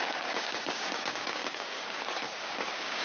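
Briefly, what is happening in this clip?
Aerial firework shells bursting overhead, with many sharp pops and crackles in quick succession.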